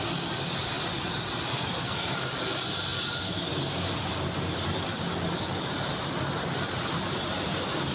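Steady din of road traffic, cars and motorbikes driving through an underpass.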